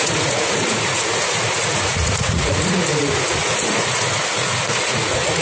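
Rain falling steadily on a wet, flat concrete rooftop, an even hiss of drops hitting the surface, with a brief low rumble about halfway through. It cuts off abruptly near the end.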